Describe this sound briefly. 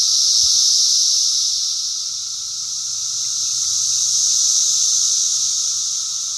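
Chorus of 17-year periodical cicadas, very loud.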